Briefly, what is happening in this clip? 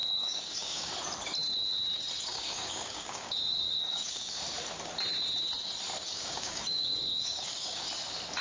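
Busy gym ambience.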